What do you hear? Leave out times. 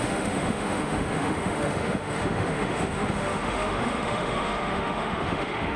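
Rescue helicopter flying low overhead, its rotor running steadily.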